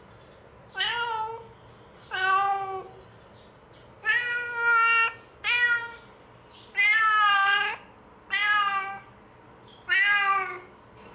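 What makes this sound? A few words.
cat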